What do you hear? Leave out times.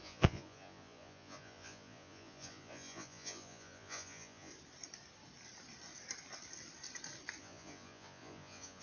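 Sheep browsing on cut leafy branches: faint, irregular snapping, leaf tearing and chewing, with the branches rustling.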